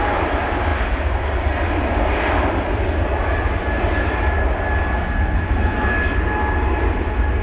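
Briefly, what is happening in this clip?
Jet airliner engines running loudly at close range: a steady deep rumble under a dense roar.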